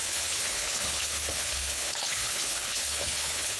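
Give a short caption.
Potatoes, carrots and small onions sizzling steadily as they fry in oil in a pan.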